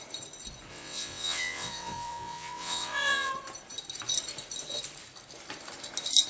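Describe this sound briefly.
A kitten meowing.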